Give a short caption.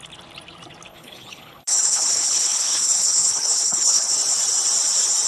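Goldfinch twittering in quick, short chirps.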